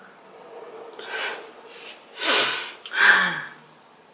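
A woman's breathy exhalations: a faint breath about a second in, then two louder breathy sighs a little past halfway, the second one voiced and falling in pitch.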